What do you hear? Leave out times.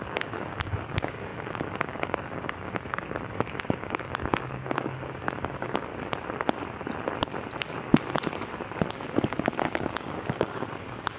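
Heavy rain pouring onto a paved driveway.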